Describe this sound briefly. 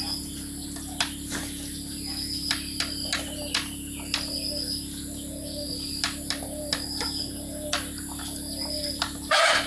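Chickens pecking rice from a ceramic bowl and the dirt: a steady run of sharp beak taps, with two much louder knocks.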